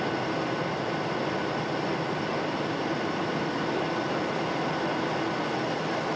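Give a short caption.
Boeing 737-800's CFM56-7B jet engines and rushing airflow heard inside the cabin while climbing after takeoff: a steady roar with a thin steady whine on top.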